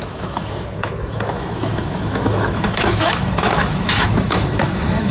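Skateboard wheels rolling on pavement, the rumble building, with a series of sharp clacks of the board in the second half as a trick is popped and landed.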